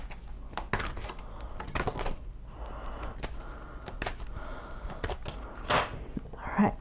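A deck of large oracle cards being shuffled by hand, the cards clicking and slapping against each other in quick, irregular strokes, with a sharper snap about five and a half seconds in.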